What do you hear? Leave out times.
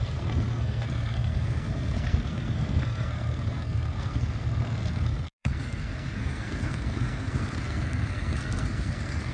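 Vintage grey Ferguson tractor engine running steadily under load, pulling a mounted two-furrow plough, heard close behind.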